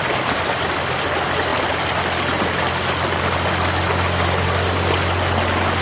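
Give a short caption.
Shallow stream rushing over rocks below a culvert: a steady, even rush of water.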